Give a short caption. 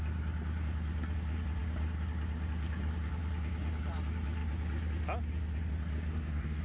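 Woodill Wildfire roadster's engine running with a steady low note as the car is driven slowly.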